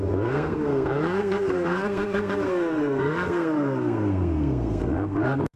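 Motorcycle engine revving, its pitch rising and falling several times, then cutting off abruptly about five seconds in.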